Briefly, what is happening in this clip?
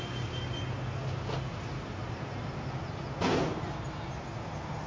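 Steady low rumble of vehicle engines and traffic.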